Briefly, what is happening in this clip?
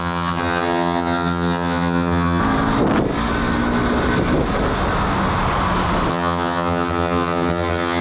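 Motorbike engine running while riding, its pitch rising and falling with the throttle, under heavy wind noise on the microphone.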